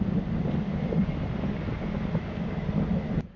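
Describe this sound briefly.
Driving noise from a vehicle on a winding mountain road, picked up by a camera mounted on the outside of the car: a loud, dense low rumble of wind buffeting, tyres and engine.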